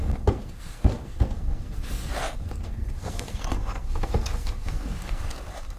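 Wind rumbling on the microphone, with several knocks and scrapes as a black plastic pipe is handled and laid over the edge of a corrugated sheet-metal shed roof.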